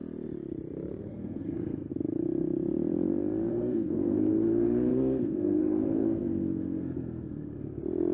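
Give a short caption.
Four-stroke enduro dirt bike engine revving up and down in repeated throttle bursts while climbing a rough trail, with a few sharp knocks and clatter from the bike over the ground.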